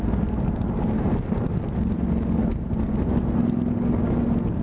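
Honda CTX700's parallel-twin engine running at a steady cruise as the motorcycle is ridden, with wind and road rumble on the microphone. The engine note grows a little stronger about three and a half seconds in.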